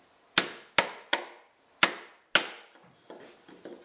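A wooden bowtie (butterfly) key being pounded down into its glued mortise in a wood slab: five sharp blows, then three lighter taps near the end as it seats.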